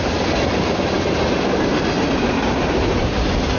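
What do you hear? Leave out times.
Freight train of covered hoppers, tank cars and boxcars rolling past close by: steady loud rumble and clatter of steel wheels on the rails.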